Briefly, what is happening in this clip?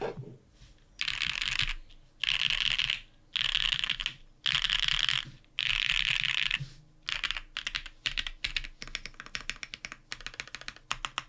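Custom SPV1 southpaw mechanical keyboard being typed on: lubed and filmed BSUN X linear switches under GMK Blurple keycaps, in a top-mount case that has been force-broken against case resonance.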